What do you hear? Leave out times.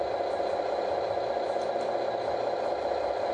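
Engine sound from the RC fire truck model's sound unit, running steadily with a light rattle.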